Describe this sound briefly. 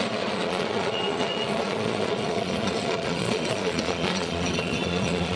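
Busy city-street traffic: motor engines running with frequent short horn toots from many vehicles.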